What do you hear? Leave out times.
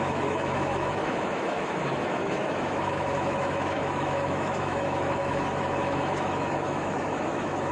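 Diesel engines of a Mahindra tractor and a JCB backhoe loader running steadily at idle.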